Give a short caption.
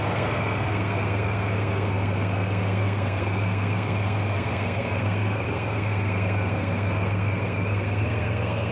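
Diesel engine of an 8x8 trial truck labouring over rock.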